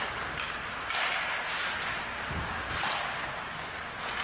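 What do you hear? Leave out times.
Ice hockey skate blades scraping and carving across the ice in repeated hissing strokes.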